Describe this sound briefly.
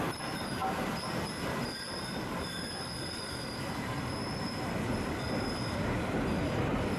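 Steam-hauled passenger train headed by LMS Ivatt Class 2 2-6-0 No. 46521 rolling slowly along a station platform, giving a steady rumble of wheels on rails.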